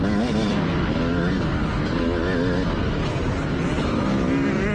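TM Racing 250 motocross bike's engine running hard under the rider, its pitch rising and falling again and again as the throttle is worked, over a rush of wind and track noise.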